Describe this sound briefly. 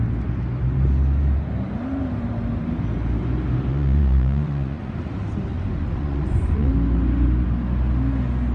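Road traffic going by on a city street.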